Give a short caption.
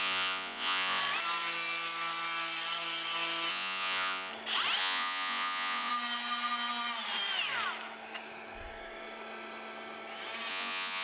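DeWalt 20V cordless die grinder with a narrow carbide burr whining at high speed as it grinds the outside of an apple-wood spoon bowl. The pitch sags each time the burr bites into the wood.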